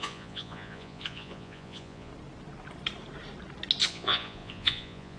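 A person eating Indomie instant noodles: faint chewing and small mouth clicks, then a short slurp of noodles about three and a half seconds in.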